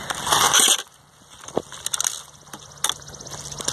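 Handling noise from a phone camera being passed between hands: rubbing and knocks, the loudest a scrape just before a second in, then a brief near-silent gap and a few sharp clicks.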